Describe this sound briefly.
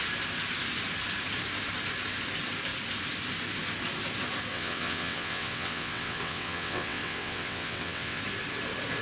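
N-scale model trains running through the staging yard and helix.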